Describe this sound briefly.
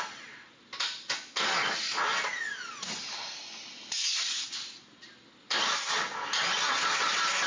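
Compressed air hissing from an air hose and leak-down tester as an engine cylinder is pressurised for a leak-down test.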